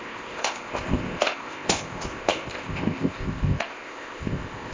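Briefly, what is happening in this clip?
Scattered clicks and light knocks of plastic parts and wires being handled as an RO water purifier's booster pump is worked loose in its plastic cabinet, over a steady background hiss.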